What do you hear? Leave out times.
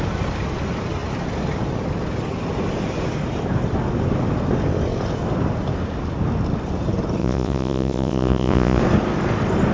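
Steady roar of wind on the microphone of a bicycle rider moving through city traffic, mixed with the engines of surrounding cars, trucks and motorcycles.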